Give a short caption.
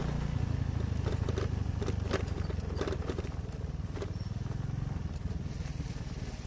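Motorcycle engine running at low speed, its note shifting a few times as the throttle changes, heard from the rider's seat on a rough dirt track.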